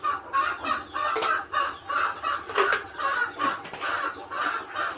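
Chickens clucking in a steady run of short repeated calls, about two to three a second, with a few sharp knocks mixed in.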